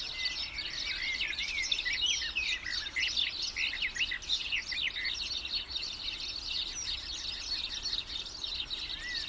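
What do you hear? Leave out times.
Many small songbirds chirping and twittering together in a dense, continuous chorus of short, high calls.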